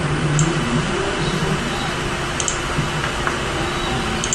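Computer mouse clicks over a steady low hum and hiss. There is one click a little after the start, then two quick double clicks, one near the middle and one near the end.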